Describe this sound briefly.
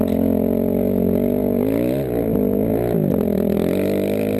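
Enduro dirt bike engine heard close up from onboard, revving up and falling back again and again as the bike is ridden along a trail, with a few sharp knocks from the bike over rough ground.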